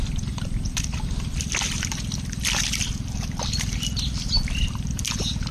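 Hands squelching and sloshing through shallow mud and muddy water while groping for fish. There are scattered wet smacks and splashes over a steady low rumble.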